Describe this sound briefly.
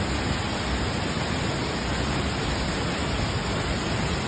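Steady rushing of Cedar Falls, a waterfall pouring into its plunge pool, an even, unbroken noise.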